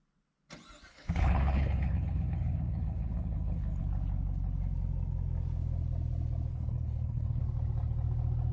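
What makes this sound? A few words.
truck exhaust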